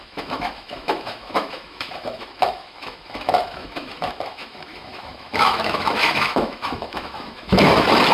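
Sleeping dog making a string of short muffled yips and paw scuffs as it runs in its sleep, then a loud scuffling burst near the end as it scrambles up and dashes off.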